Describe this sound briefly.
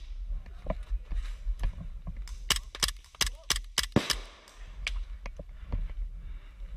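Airsoft pistols firing in a gunfight.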